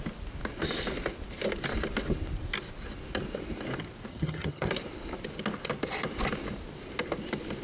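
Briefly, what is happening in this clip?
Tools, metal clips and an electrical cord being handled in and around a plastic bucket.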